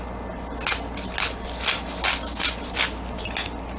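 Hand-cranked black pepper grinder twisted over a bowl, giving a run of about seven short crunching grinds, roughly two a second, as the peppercorns are cracked.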